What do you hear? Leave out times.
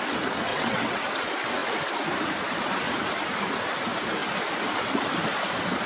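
Steady rushing noise of running water.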